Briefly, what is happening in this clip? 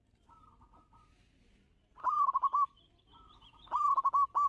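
Zebra dove (perkutut) cooing.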